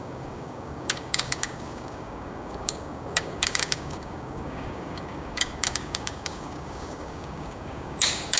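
Click-type torque wrench tightening the ARP connecting-rod bolts of a BMW M54 engine: scattered light clicks, then near the end a sharp click and a fast run of ratchet clicks.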